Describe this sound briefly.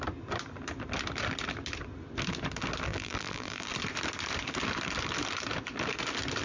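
A utensil scraping and clattering against a stainless-steel bowl as zucchini strips are tossed with flour.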